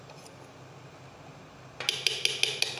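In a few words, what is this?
spoon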